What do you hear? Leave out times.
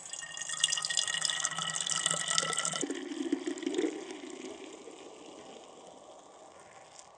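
Birch beer running from the spigot of a stainless steel pot into a green glass swing-top bottle.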